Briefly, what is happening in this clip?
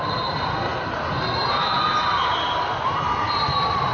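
Gym ambience in a large echoing hall: many people talking at once, with balls bouncing on the hardwood floor and short high squeaks coming and going.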